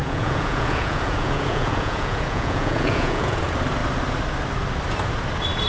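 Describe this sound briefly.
Kymco Xciting S400i scooter's single-cylinder engine running steadily at low speed in slow, congested street traffic, mixed with the noise of the surrounding vehicles.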